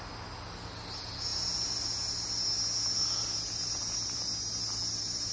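Hieroglyphic cicadas (Neocicada hieroglyphica) singing: a steady, high-pitched buzz that jumps louder a little under one and a half seconds in and then holds.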